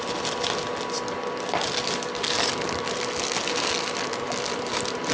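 Plastic zipper bag crinkling and rustling as chicken pieces are dropped into a flour mixture and shaken to coat them, with a single sharp tap about two seconds in.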